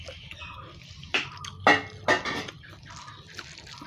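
A hand squishing and mixing rice with fish curry on a steel plate: wet squelching, with a few sharp clicks near the middle.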